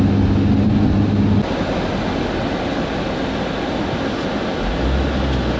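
Car cabin noise while driving: a steady low engine hum drops away about one and a half seconds in, leaving a softer even air and road noise, and a low rumble comes back near the end.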